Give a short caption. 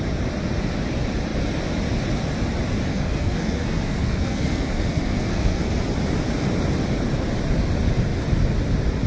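Ocean surf washing in over a sand-and-pebble shore: a steady rush of water, with no separate crashes.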